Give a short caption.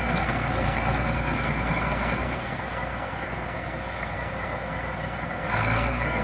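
Crawler bulldozer's diesel engine running under load as it pushes soil.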